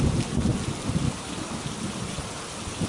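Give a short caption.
Steady hiss of rain and running floodwater.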